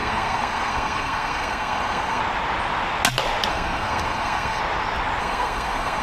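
Weihrauch HW100 .22 sub-12 ft/lb PCP air rifle firing once about three seconds in: a sharp crack, then a second, fainter crack a fraction of a second later and a small tick. A steady outdoor hiss runs underneath.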